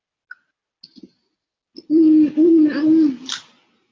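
A woman humming three short closed-mouth notes on a steady pitch about halfway through, after a few faint clicks, with a sharp click just after the humming.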